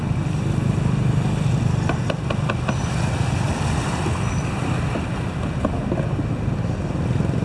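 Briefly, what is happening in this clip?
Steady low rumble of motor traffic.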